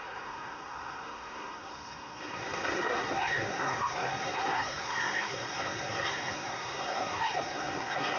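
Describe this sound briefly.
Steam railway sounds: a steam locomotive hissing.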